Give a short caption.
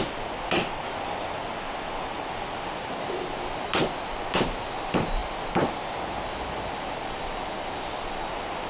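Sharp knocks of a hand tool striking wood.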